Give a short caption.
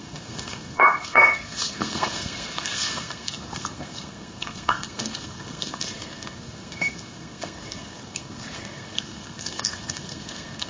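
Jack Russell terrier eating a raw squirrel on a hard floor: wet chewing and gnawing broken by many small crunches and clicks of bone and teeth.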